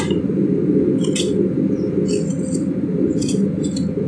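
A small knife slicing thin pieces off a firm mango that has gone hard in the fridge: about five short, crisp cutting sounds over a steady low background hum.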